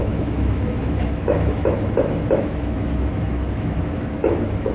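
Wooden rolling pin rolling dough on a rolling board, giving about seven short knocks, several close together in the middle and two more near the end, over a steady low hum.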